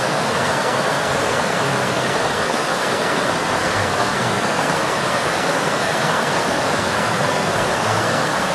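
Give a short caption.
A shallow stream rushing over rocks and stones in a steady, even rush.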